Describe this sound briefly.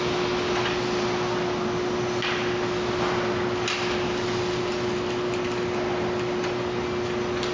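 Packaging case-sealer machine running.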